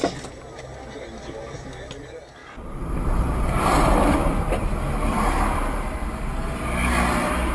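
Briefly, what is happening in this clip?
Car collision heard from inside a dashcam car.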